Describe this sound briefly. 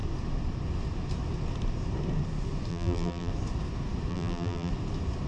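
A passenger train in motion: a steady rumble of wheels running on the track, with a few faint ticks.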